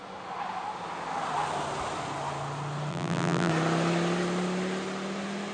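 Ford Focus RS rally car's turbocharged five-cylinder engine accelerating toward the listener, its note rising steadily in pitch over tyre and road noise. It grows louder as the car approaches and is loudest about three and a half seconds in.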